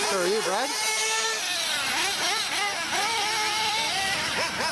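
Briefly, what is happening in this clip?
Several 1/8-scale nitro RC buggies racing: their small two-stroke glow engines whine at high pitch, revving up and down as they accelerate and brake, several at once and overlapping.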